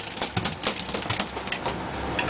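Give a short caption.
A freshly landed tuna beating its tail against a boat's deck: a rapid, uneven run of sharp slaps and knocks.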